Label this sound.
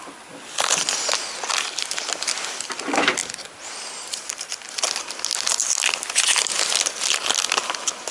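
plastic packaging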